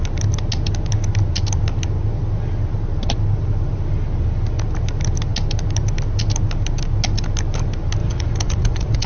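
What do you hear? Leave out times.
Typing on an Acer laptop keyboard: quick, irregular key clicks in runs.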